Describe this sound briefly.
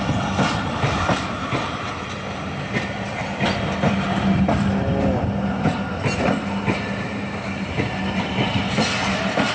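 Pakistan Railways passenger coaches rolling past along a platform: a steady rumble and clatter of wheels over the rail joints.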